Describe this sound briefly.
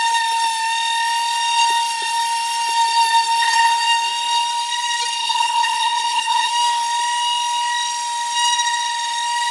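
Corded random orbital sander running steadily as it sands a glued-up wooden vanity top, a loud constant high whine from the motor and spinning pad.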